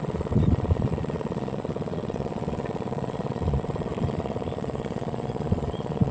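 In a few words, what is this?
wind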